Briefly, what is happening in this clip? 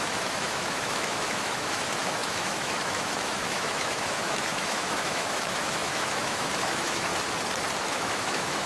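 Steady rain falling, an even hiss with the odd distinct drop.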